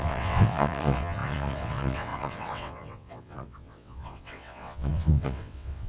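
Canoe on a lake: paddle strokes and water splashing and sloshing against the hull, louder at first, easing off in the middle and picking up again near the end.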